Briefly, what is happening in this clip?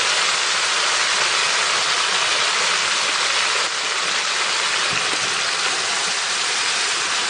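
Yogurt-marinated mutton sizzling loudly in hot oil in a kadai, starting abruptly as the wet meat goes into the oil and holding as a steady hiss while it fries on high flame.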